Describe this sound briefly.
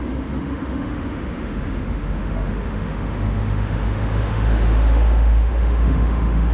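Road traffic.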